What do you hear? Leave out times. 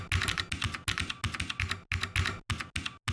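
Typing on a computer keyboard: a quick, uneven run of keystrokes.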